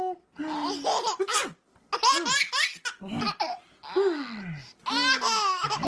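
A baby laughing hard in repeated bursts of belly laughter, some bouts falling in pitch.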